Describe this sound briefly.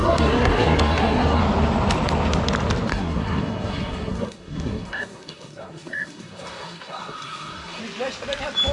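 A mountain bike rattling over a cobblestone road.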